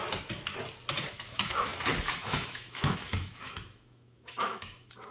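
Dog tugging on a plush toy on a hardwood floor: irregular scuffling and clicking with short dog noises, going quieter about three and a half seconds in.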